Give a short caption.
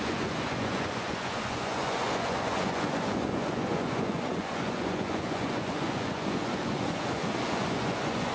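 Sea surf washing onto a sandy beach in strong wind: a steady rushing noise.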